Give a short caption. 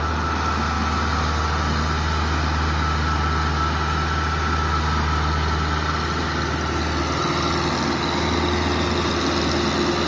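Old diesel farm tractor's engine running steadily and hard under load, a constant low drone, as it hauls a heavily loaded sugarcane trolley.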